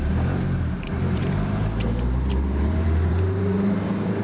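1971 Mercedes-Benz 240D's four-cylinder diesel engine pulling the car away under acceleration, heard from inside the cabin. The engine note rises a little, then falls away briefly near the end.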